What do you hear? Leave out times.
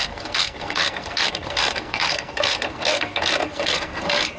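Ratchet spanner with a 13mm socket clicking in quick, even runs of strokes as it tightens the nut on a car exhaust clamp, with short pauses between runs.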